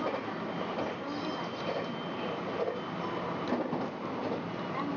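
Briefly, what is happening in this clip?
Running noise of a JR West 223 series electric train heard from inside the driver's cab: a steady rumble of wheels on the rails.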